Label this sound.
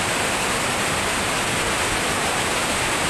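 waterfall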